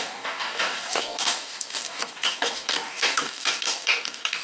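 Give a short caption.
A metal spoon stirs sugar into a sauce in a small ceramic bowl, clinking and scraping against the bowl in quick, uneven taps.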